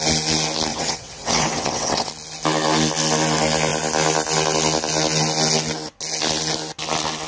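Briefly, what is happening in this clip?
Handheld 2000-watt laser cleaner ablating rust from cast-metal parts: a steady electric buzz with a hiss on top. It breaks off briefly several times.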